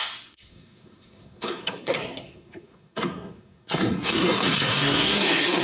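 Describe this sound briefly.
A few short metallic clanks and knocks of tools and parts.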